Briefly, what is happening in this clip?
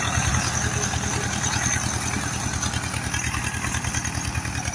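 Small engine of a homemade mini tractor running steadily under load as it pulls a plough through stubble, with an even, fast engine beat.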